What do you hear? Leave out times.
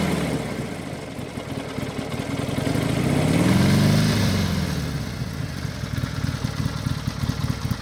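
2020 Harley-Davidson Sportster 1200 Custom's air-cooled Evolution V-twin idling through its stock exhaust, with four short revs that rise and fall.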